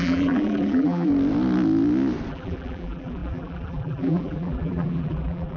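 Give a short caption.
Dirt bike engine on a motocross ride, revving up hard in repeated surges and dropping back between them, over steady wind rumble on the bike-mounted or helmet-mounted microphone.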